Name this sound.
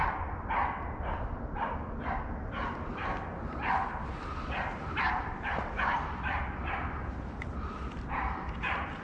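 dog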